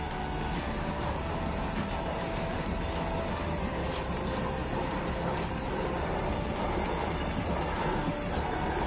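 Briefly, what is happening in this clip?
Long freight train of open-top box wagons rolling past close by: a steady rumble of wheels on rail, with faint thin whining tones from the wheels coming and going.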